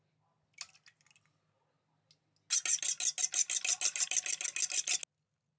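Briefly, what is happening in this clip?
A fork mashing banana chunks in a stainless steel bowl, with irregular scraping and clinking of the tines on the metal. Later, eggs are beaten in a metal bowl.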